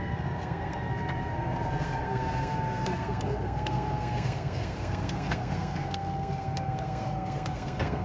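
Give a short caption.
Tupolev Tu-134B cabin as its rear-mounted Soloviev D-30 turbofans wind down.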